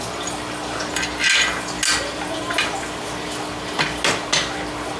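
Metal hardware and tools clinking as bolts and nuts are handled during assembly: a sharp clink about one and a half seconds in, another half a second later, then a quick run of three near the end.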